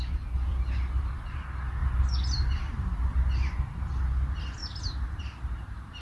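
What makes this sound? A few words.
bird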